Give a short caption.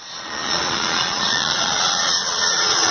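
Twin-engine jet airliner passing low overhead on landing approach.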